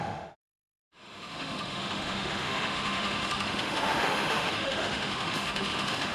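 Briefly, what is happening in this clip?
Sailboat's inboard engine running steadily under way.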